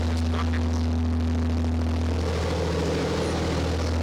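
Fishing boat's engine running steadily, a loud constant low drone with a steady hum.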